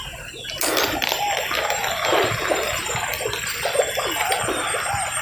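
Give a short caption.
Water trickling and lapping at a river's edge, a steady crackly patter.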